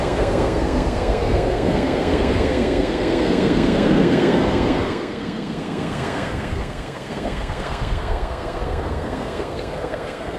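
Surf washing in around the feet in shallow beach water, with wind buffeting the microphone. The wash swells for the first few seconds, then eases.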